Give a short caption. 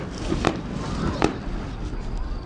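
Aerial firework shells: several sharp cracks.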